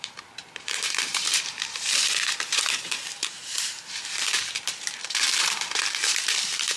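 Small plastic bags of round diamond painting drills crinkling as they are handled, with scattered clicks and a few louder rustles, the loudest near the end.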